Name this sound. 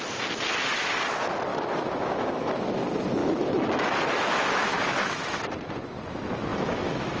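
wind noise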